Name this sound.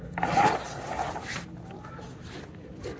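rustling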